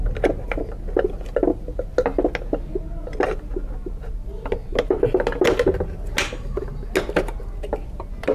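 Irregular metallic clicks and knocks of a Bajaj Platina's brake shoes and return springs being handled and pressed into place on the front drum-brake plate. The sharpest clicks come about five and six seconds in.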